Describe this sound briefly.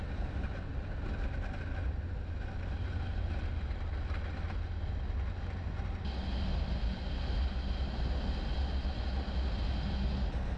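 Snowmobile engine running at speed, heard from the sled's handlebars, with a heavy wind rumble on the microphone.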